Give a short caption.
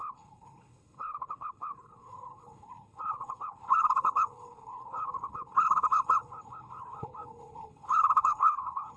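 Zebra dove (perkutut) singing: repeated short phrases of rapid, pulsing coos, some phrases noticeably louder than others.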